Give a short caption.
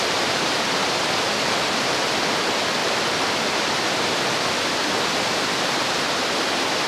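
Rushing water of a mountain stream, a steady, loud roar.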